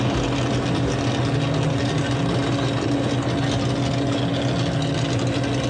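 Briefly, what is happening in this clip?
Brazing torch burning steadily on copper tubing while a joint on a new evaporator coil is brazed, over a steady low mechanical hum.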